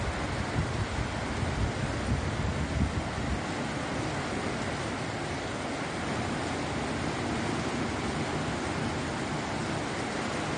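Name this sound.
rain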